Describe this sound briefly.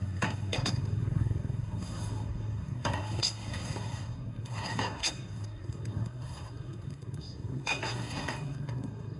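Dishes and cutlery clinking, sharp scattered clicks over a steady low hum.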